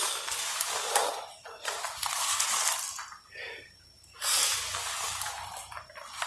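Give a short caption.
Ab wheel rolling out and back over the floor in repeated rollouts.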